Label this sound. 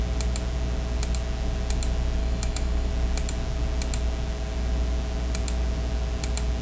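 computer mouse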